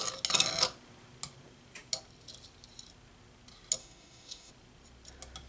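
Metal tongs clinking against a freshly fired enamelled copper dish and shifting it on a stone surface, a quick cluster of clinks in the first second. Scattered small, sharp, high ticks follow.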